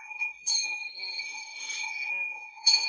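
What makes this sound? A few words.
bowl bell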